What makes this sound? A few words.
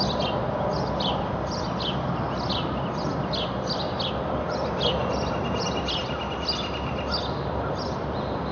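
bird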